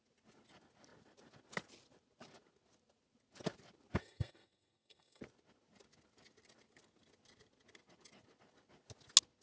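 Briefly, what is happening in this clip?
Small hand-work sounds as wires are cable-tied to the metal uprights of a soldered LED cylinder: scattered light clicks, taps and rustles.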